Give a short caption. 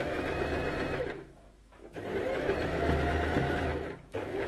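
Domestic electric sewing machine stitching a zigzag seam to attach elastic to a fabric edge, run in four short bursts: two longer ones.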